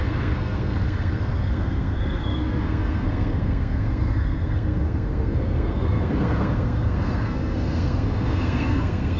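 Steady low rumble of an Amtrak Superliner train standing at the platform, with a few faint, short high-pitched tones over it.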